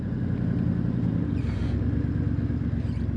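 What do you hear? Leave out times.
Toyota LandCruiser 79 engine working under load off-road, its revs rising and falling.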